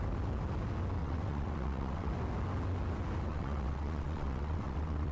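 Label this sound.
rumble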